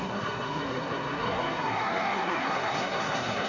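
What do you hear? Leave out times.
Eurostar Class 374 (Siemens Velaro e320) high-speed electric train passing through a station without stopping. A steady electric whine rises into a loud rush of wheels on rail.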